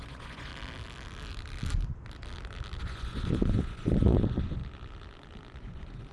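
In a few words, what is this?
wind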